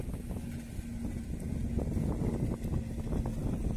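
Wind buffeting the microphone on an open seaside breakwater, a dense gusty noise, with a steady low hum underneath.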